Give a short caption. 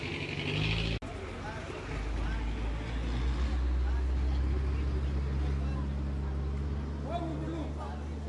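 Street traffic: motor vehicle engines running with a steady low rumble, and voices in the background.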